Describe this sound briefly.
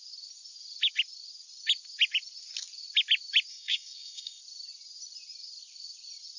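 Small songbirds giving short, sharp chip calls in loose clusters, about two dozen in all, each note dropping quickly in pitch. Under them runs a steady, high hiss.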